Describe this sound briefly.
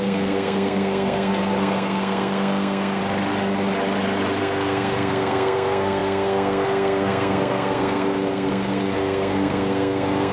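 Honda HR194 push mower's engine running steadily under load as it mows grass cut as low as possible, a constant engine drone.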